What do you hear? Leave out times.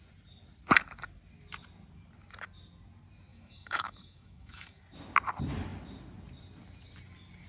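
Miniature toy kitchen pieces of plastic and stainless steel handled and set down.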